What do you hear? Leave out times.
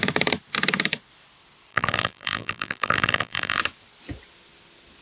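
Interior controls of a Mazda MX-30 R-EV being clicked one after another.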